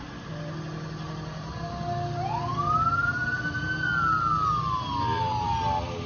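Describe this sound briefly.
Emergency vehicle sirens sounding over a low engine rumble. First comes a quick yelp of rapid up-and-down sweeps.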